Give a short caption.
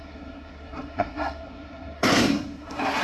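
Steel parts being handled on a steel welding table: a few light clicks and knocks.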